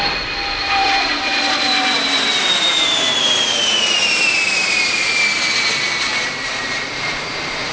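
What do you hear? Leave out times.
Boeing E-3 Sentry's four TF33 turbofan jet engines on a low flyby.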